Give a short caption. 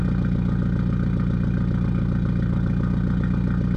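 BMW 428i Gran Coupe's N20 turbocharged four-cylinder idling, heard from behind its exhaust tips on an exhaust fitted with a DPW cutout.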